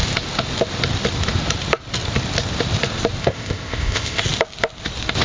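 Whole ducks roasting over glowing charcoal, sizzling and crackling: a steady hiss scattered with many sharp pops and ticks, dipping briefly twice.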